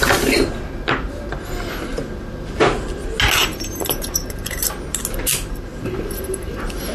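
Scattered small metallic clicks and taps from handling a brass padlock core with its key and a follower rod, a sharp click every second or so and the loudest about two-thirds of the way through.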